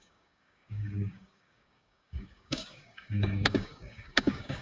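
A man's low voice, with no clear words, making short held sounds, with a run of sharp computer-mouse clicks over the second half.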